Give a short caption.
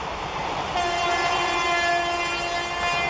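Indian Railways WAP-4 electric locomotive sounding its air horn as it approaches at speed. There are short blasts.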